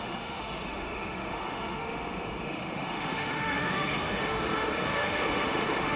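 Heavy vehicle engines and traffic running on a city street, with a city bus passing. A steady high whine grows louder about halfway through.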